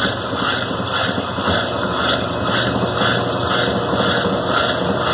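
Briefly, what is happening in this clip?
Consul Maré Super 10 kg washing machine running through its cycle.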